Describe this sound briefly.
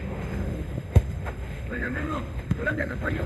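Distant shouts of players across a football pitch.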